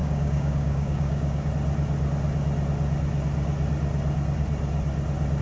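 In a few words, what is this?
truck engine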